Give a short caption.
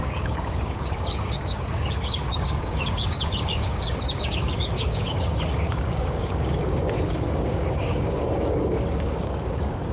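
Birds chirping over a steady rushing, water-like noise and a low rumble, like a nature soundscape.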